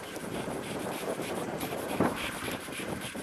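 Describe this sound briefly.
Mountain bike tyres rolling over a sandy dirt track: a steady gritty crunch with many small clicks and rattles from the bike.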